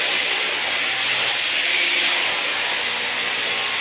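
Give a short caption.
Corded electric drill boring into the base of a plastered masonry wall, running steadily.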